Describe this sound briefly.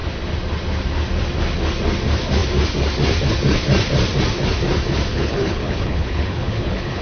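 Freight train tank cars rolling past: a steady rumble of steel wheels on rail with a rhythmic clickety-clack over the rail joints.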